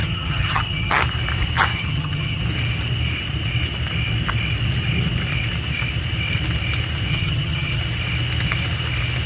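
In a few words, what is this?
cricket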